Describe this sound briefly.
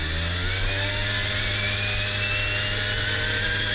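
Quad bike engine running steadily under way with a high whine over it.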